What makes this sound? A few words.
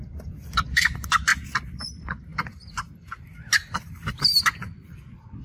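macaque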